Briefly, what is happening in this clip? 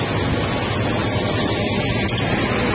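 Concrete pump truck running while pumping concrete into the foundation forms: a steady rushing noise with a low engine hum underneath.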